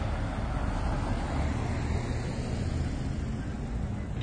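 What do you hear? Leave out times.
A car driving past on the street.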